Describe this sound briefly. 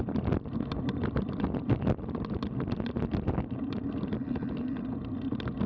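Road bicycle riding at about 30 km/h, heard through a camera mounted on the bike: a steady rumble of tyres on rough asphalt with frequent small knocks and rattles.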